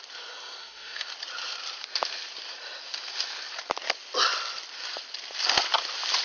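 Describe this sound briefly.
Mountain bike rattling down a rough forest trail, heard from a camera fixed to the frame: steady rushing and scraping noise with sharp knocks a few times as the bike jolts over the ground.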